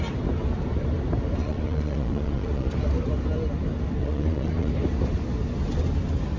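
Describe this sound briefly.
Steady low road and engine rumble heard inside the cabin of a vehicle cruising along a highway.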